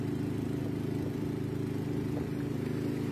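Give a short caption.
Small boat engine running steadily at an even pitch, heard from on board while moving through floodwater.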